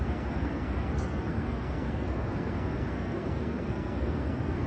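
Steady low rumbling noise with an uneven flutter in the bass, and one faint click about a second in.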